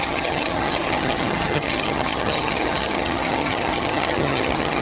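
Qualters and Smith Sawmaster horizontal bandsaw running steadily, its band blade driven while the saw head feeds down through the bar stock. A single short knock comes about two seconds in.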